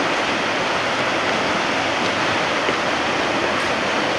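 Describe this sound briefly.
Steady, even rushing noise of flowing floodwater.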